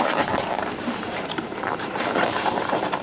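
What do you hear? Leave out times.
Cardboard packaging being handled and opened by hand: an outer box sleeve sliding off and an inner box being opened.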